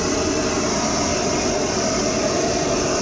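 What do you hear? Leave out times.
Handheld gas blowtorch burning steadily with a loud, even rushing noise as its flame melts the cheese on the paninis.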